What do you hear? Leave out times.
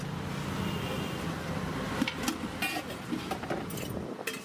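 Steady roadside traffic noise, with several sharp clinks of stainless-steel pots, lids and a ladle being handled.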